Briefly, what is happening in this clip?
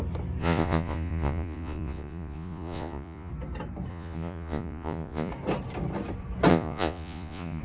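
Black plastic RV water-heater access door being handled and pressed back into its frame: a series of plastic clicks and knocks over a low steady hum.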